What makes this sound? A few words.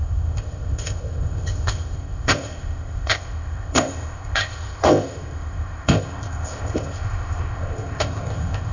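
hand tool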